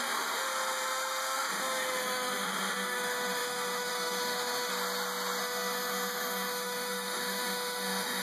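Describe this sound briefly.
Router spindle of a home-built CNC machine running steadily while its bit planes the spoil board, a high whine over a dense cutting hiss.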